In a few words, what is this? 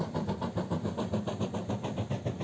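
steam locomotive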